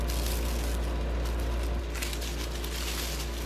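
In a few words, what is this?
tissue paper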